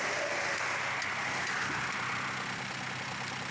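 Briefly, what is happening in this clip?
Heavy pneumatic impact wrench running on a bus's wheel nuts, a steady mechanical run over a low engine hum.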